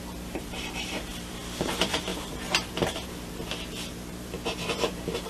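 Pencil writing on paper: faint, uneven scratching strokes as letters are written, a few of them sharper than the rest.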